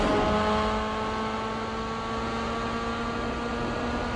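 A racing car's engine running hard under acceleration. After a short rush of noise at the start, it holds one steady note that climbs slowly in pitch as the revs build.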